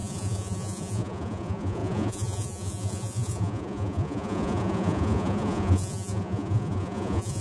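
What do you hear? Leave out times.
Paint spray gun hissing in repeated bursts as the trigger is pulled and released between passes, over the steady hum of the paint booth's air handling.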